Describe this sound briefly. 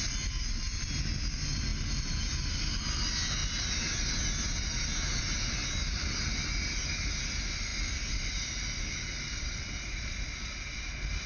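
Zipline trolley pulleys whirring along the steel cable at speed, with heavy wind buffeting on the microphone.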